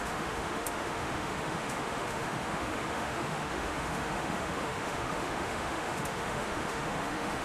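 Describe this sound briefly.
Ambient recording of steady rain: an even hiss with scattered faint ticks of drops.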